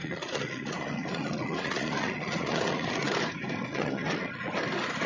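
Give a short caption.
Motorbike riding along a street: engine running with a steady rush of wind and road noise over the microphone.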